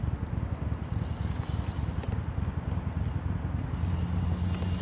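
Wind buffeting the microphone: a loud, fluttering low rumble, with faint light clicks over it.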